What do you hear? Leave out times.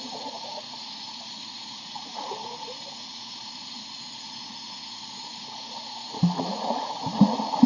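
Muffled gurgling and bubbling as heard through a camera held underwater in a swimming pool.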